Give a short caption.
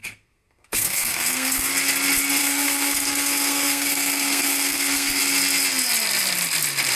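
Electric mixer-grinder motor coarsely grinding dry whole spices, dried red chillies, coconut and ginger in its steel jar.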